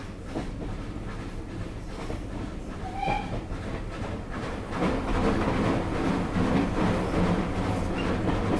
Summerseat Railway Tunnel - Interior of Steam Train
Interior of an East Lancashire Railway Steam Train as it passes through a tunnel shortly after leaving Summerseat Station.
United Kingdom, European Union, 12 June 2010